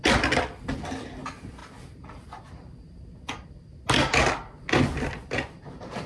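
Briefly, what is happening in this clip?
Irregular knocks, clicks and clatter of objects being handled and set down, louder in a few clusters.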